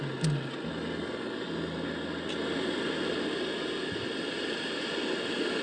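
Portable butane gas torch lit with a lighter, catching with a sudden pop about half a second in, then its flame burning with a steady hiss as it heats the refrigerator's copper charging tube for brazing shut.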